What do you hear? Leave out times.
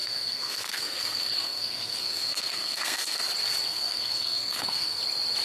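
A steady high-pitched insect drone with intermittent rustling and snapping of dry corn husks and stalks as ears of corn are broken off by hand.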